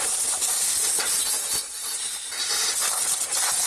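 Compressed-air blow gun hissing as it blows sand and grit off the top of an engine, easing off about two seconds in and then picking up again.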